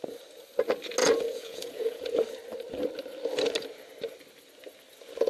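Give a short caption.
Mountain bikes and footsteps on a rocky trail: scattered knocks, clicks and rattles.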